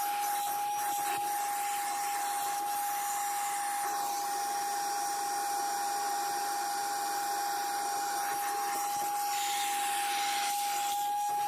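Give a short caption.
Vacuum cleaner running steadily, a constant whine over a hiss, its crevice nozzle sucking grit out of the felt-lined drawers of a metal tool box. Scattered rubs and clicks come from the nozzle scraping the felt and knocking the drawer.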